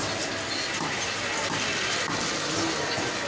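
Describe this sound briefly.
Butcher's cleaver chopping beef leg on a wooden log chopping block.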